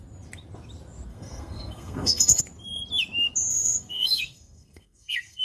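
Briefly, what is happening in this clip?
Hill blue flycatcher (tledekan gunung) singing: short phrases of high, clear whistled notes, some running quickly down the scale, separated by brief pauses.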